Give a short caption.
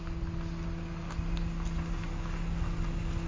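FPV quadcopter's motors spinning at idle while armed on the ground, a steady hum with two constant tones, while a car drives slowly past.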